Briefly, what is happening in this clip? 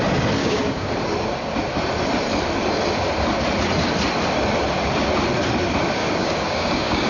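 A Bangladesh Railway diesel-electric locomotive approaches.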